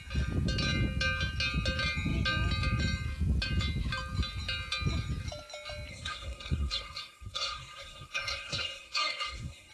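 Livestock bells on grazing horses clanking irregularly, many overlapping strikes, with a low rumble through the first half that fades out about five and a half seconds in.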